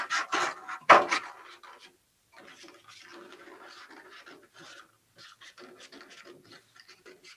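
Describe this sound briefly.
Scissors cutting paper.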